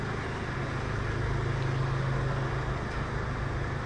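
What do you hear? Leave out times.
An engine running steadily at idle.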